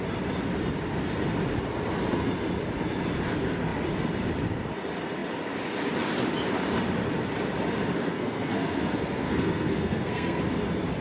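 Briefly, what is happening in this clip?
Tank wagons of a long freight train rolling past close by: a loud, steady rumble and rattle of steel wheels on the rails.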